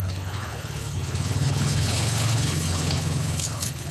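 A motor vehicle engine drones low in the background, growing louder toward the middle and easing off again. A few faint metallic clicks come from a screwdriver prying at the pump's seals.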